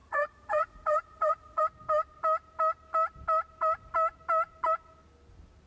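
Turkey yelping: a long, even series of about fifteen loud yelps, about three a second, that stops about five seconds in.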